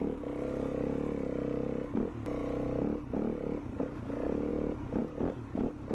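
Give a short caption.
Yamaha WR 250 four-stroke single-cylinder dirt bike engine under way.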